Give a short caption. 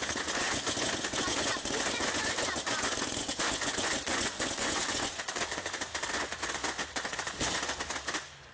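Fireworks finale.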